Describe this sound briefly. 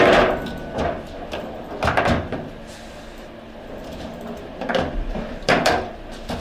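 Table football (foosball) table in play: irregular sharp clacks and knocks as the ball is struck by the rod-mounted figures and hits the table, some coming in quick runs of several hits.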